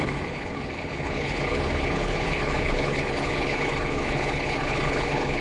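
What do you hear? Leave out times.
Scania N94UD double-decker bus under way, heard from inside the passenger saloon: steady diesel engine and road noise.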